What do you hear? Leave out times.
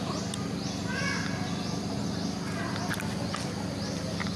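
Outdoor ambience.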